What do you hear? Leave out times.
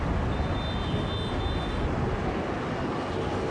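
Busy city road traffic: a steady roar of passing vehicles.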